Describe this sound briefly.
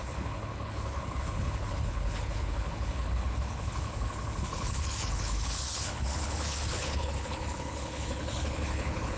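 Scania S tractor unit's diesel engine idling steadily, a low rumble with a faint whine on top.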